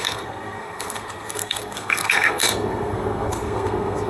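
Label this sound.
toy rings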